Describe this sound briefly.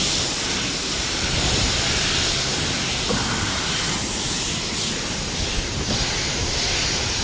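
Spray gun on an extension wand hissing steadily as it sprays coating paint onto concrete roof tiles.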